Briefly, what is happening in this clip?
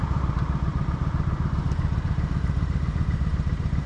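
Kawasaki Vulcan 900 Custom's V-twin engine idling steadily, with traffic passing on the cross street.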